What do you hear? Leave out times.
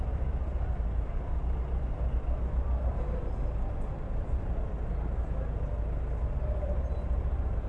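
Steady low rumble of road traffic and vehicle noise while driving through city streets.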